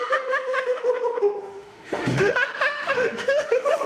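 People laughing and chuckling in quick repeated bursts, breaking off briefly about two seconds in.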